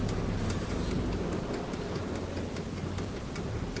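An antique verge fusee pocket watch (Girardier L'Aine, Swiss silver case, circa 1815) ticking faintly and evenly as it runs.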